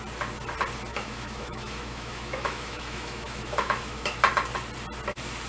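Ground pork with added soy sauce being stirred in a frying pan: irregular scrapes and taps of the spatula against the pan over a low sizzle.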